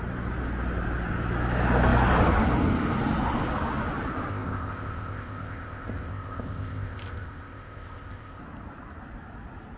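A car passing by on the road. Its low engine hum and tyre noise grow louder to a peak about two seconds in, then fade slowly away.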